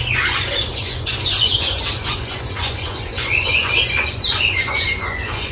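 Several caged songbirds chirping and calling over one another, short rapid notes and brief gliding whistles, with a steady low hum underneath.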